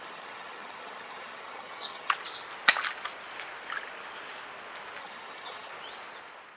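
Steady hiss from a trail camera's microphone over outdoor ambience. In the middle a small bird chirps in a quick series of short high notes, and two sharp clicks stand out, the loudest sounds.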